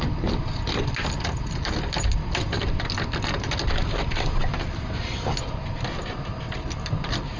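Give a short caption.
Keys jangling and a door's knob and deadbolt being handled: a run of small metal clicks and rattles.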